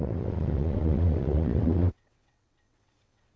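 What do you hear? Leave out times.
A loud, dense low rumble with a steady hum underneath, swelling slightly.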